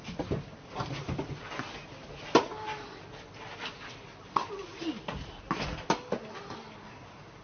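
A few sharp, short knocks spaced a second or two apart, the loudest about two and a half seconds in, with faint voices in the background.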